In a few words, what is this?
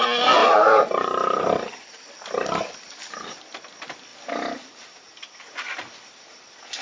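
animal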